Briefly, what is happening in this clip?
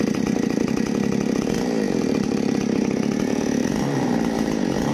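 Petrol two-stroke chainsaw running at high revs, steady throughout.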